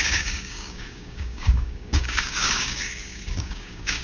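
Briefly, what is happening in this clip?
Adhesive tape being pulled off its roll and pressed onto a jute-rope basket: a series of short, rasping peels and rubs, with a few soft bumps.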